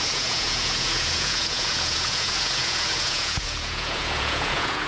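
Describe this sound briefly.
A small creek pouring and splashing over rocks beneath an overhanging shelf of snow and ice, heard close up as a steady rush of running water.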